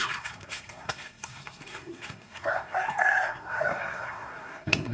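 A rooster crows once, a call of about two seconds that falls away at the end. Near the end a low rumble of thunder sets in suddenly.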